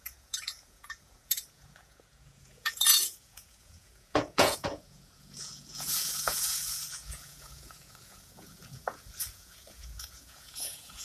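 A metal teaspoon clinking and tapping against a porcelain spice tray as cumin seeds are tipped into a clay pot. Then a wooden spoon scrapes and stirs ginger-garlic paste frying in oil in the clay pot, with a short spell of hissing a little past halfway.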